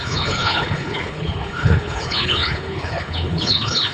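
Birds chirping and calling, with a quick run of repeated high chirps near the end, over a low rumble.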